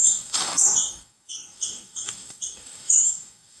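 Caged songbirds giving short, sharp chirping call notes, about three a second, with two brief handling scuffs in the first second.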